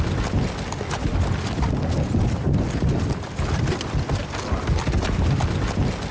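Draught horses' hooves plodding irregularly through deep mud, a run of dull thuds with small scattered clicks and clinks.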